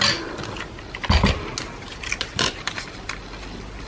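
Clicks and knocks from a small hand-cranked die-cutting machine being worked and handled, the loudest knock about one and a half seconds in. Fainter paper-handling ticks follow.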